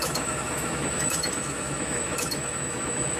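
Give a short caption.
A motor running steadily.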